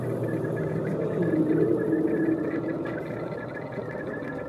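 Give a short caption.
Electroacoustic sound-art drone.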